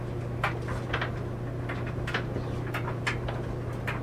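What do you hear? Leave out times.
Clothes dryer running.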